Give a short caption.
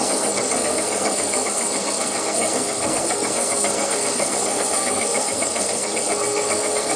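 Milling machine fly-cutting the face of a metal block under power feed: the spindle and cutter run steadily with a fast, even ticking. This is a facing pass to flatten the block.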